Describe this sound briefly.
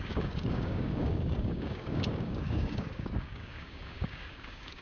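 Wind rushing over the microphone while a mountain bike descends loose, rocky gravel.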